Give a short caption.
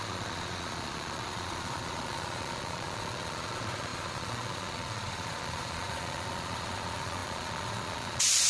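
Steady electric motor hum with a high whine.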